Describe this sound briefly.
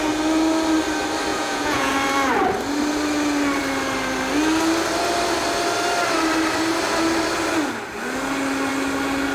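A Vitamix high-speed blender's motor runs, pulverising chunks of watermelon with mint leaves, cold water and ice cubes.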